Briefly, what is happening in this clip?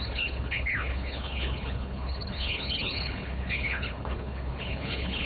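A mixed flock of small birds, including leafbirds, spot-winged starlings and purple sunbirds, chirping and calling in quick, overlapping bursts as they feed in a bush.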